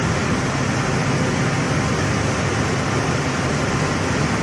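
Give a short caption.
TIG (argon arc) welding on mild steel pipe: the arc gives a steady hiss with a low hum underneath.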